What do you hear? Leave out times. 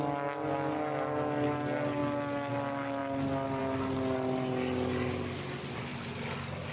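Rolls-Royce Merlin V12 piston engines of taxiing Supermarine Spitfires.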